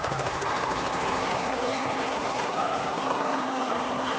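Light helicopter's rotor and engine running steadily at lift-off power as it lifts off and climbs away overhead.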